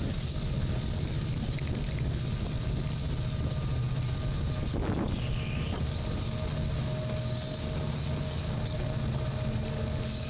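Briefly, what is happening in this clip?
A CN freight train led by EMD SD60F and SD40-2W diesel locomotives running close alongside, a steady loud noise of diesel engines and rolling train with no let-up.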